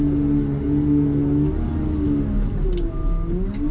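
CAT loader's diesel engine running, its pitch dipping and then rising again about three seconds in as the revs change. A short high beep starts soon after.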